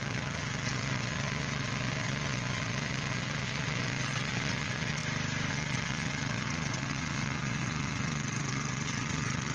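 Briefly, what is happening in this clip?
A Toyama Tratorito 212cc mini tiller's single-cylinder four-stroke petrol engine running steadily while its tines churn dry soil.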